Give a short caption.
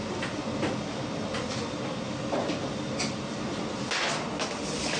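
Soft taps as boiled bagel dough rings are set down on metal baking trays.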